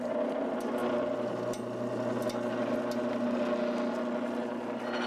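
Electric boat lift motor running with a steady hum as it lowers a boat into the water.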